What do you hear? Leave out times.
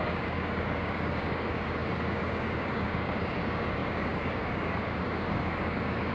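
DD51 diesel-hydraulic locomotive idling steadily at close range, a low even engine drone.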